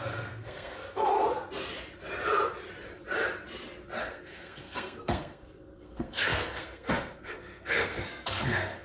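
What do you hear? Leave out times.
A man breathing hard and fast under exertion during burpees and squats, with short, sharp breaths one after another and a few thuds as his hands and feet land on the floor.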